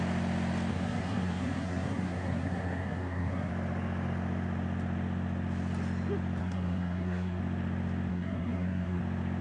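A machine running steadily with a loud, unchanging low hum, like an engine idling.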